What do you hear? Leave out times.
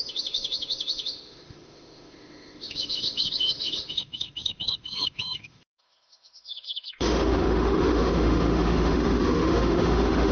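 A songbird chirping in two quick trills of rapidly repeated sweeping notes, with a short high chirp after them.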